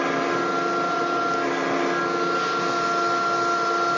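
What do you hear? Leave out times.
Roadheader's electric motor and hydraulic pump running with a steady whine of several tones over a hiss, as its cutting boom moves.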